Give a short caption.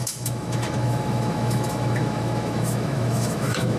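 A wrench clinking and clicking on the bolts that hold the fuel lines to the frame rail under a truck as they are loosened.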